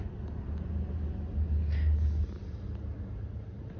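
Low, uneven rumble of a hand-held camera microphone being moved as it pans around, swelling for about a second near the middle, with a few faint clicks.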